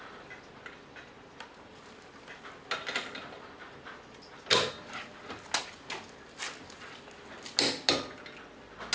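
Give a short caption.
Scattered metallic clicks and clanks of hand tools and sockets being handled at a car wheel's lug nuts.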